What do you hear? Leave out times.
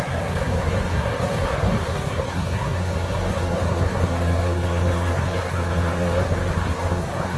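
Kubota DC-105X combine harvester's diesel engine running steadily as it harvests rice, growing slightly fainter as the machine moves away.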